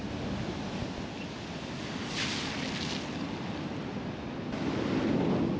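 Rough sea waves washing against a seawall, with wind buffeting the microphone. A brief hiss comes about two and a half seconds in, and a louder surge of water swells near the end.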